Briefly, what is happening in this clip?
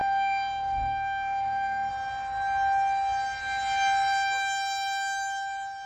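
Federal Signal 2001-130 rotating electromechanical civil defense siren sounding a steady single-tone alert for a tornado warning.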